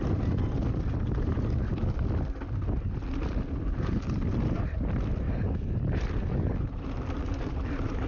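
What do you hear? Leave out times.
Wind buffeting the action-camera microphone and a Giant Reign enduro mountain bike's tyres and frame rattling over a rough dirt trail at speed, with many small knocks and clicks.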